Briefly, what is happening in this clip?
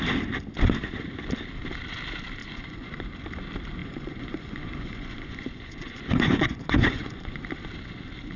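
Skis sliding and scraping over packed snow, with wind rushing over the microphone.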